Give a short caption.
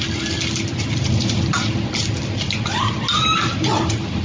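A spoon stirring and tossing pickled water spinach in a pot, with soft scraping and several sharp clicks of the spoon against the pot's rim and sides.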